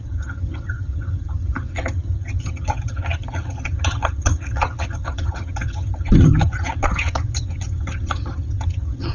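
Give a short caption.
Young macaque chewing and smacking on soft fruit, a steady run of small, irregular wet clicks, with a low steady hum underneath.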